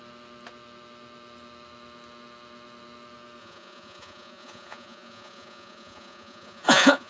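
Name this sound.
electrical hum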